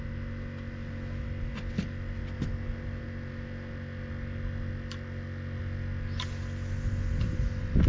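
A steady low hum with a few faint clicks, and low rumbling thumps near the end.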